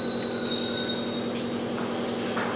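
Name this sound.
machine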